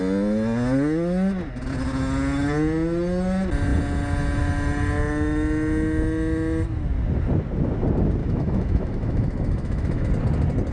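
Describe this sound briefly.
A 50cc supermotard motorcycle's engine accelerating through the gears.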